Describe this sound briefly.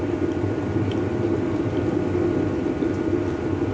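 A pot of water boiling steadily with vermicelli noodles cooking in it, the noodles not yet done.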